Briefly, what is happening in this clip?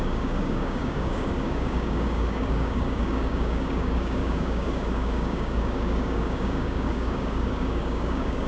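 Flatbed semi-truck's diesel engine running at low speed, heard from inside the cab as a steady low rumble. The truck creeps forward slowly, with no change in engine note.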